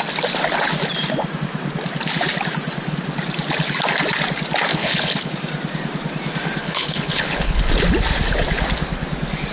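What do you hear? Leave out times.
River water trickling, with a few short bird calls.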